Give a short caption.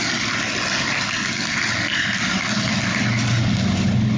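Audience applauding.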